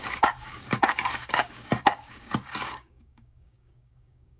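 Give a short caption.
A glass jar of sugar being handled: scattered knocks and clinks against the glass.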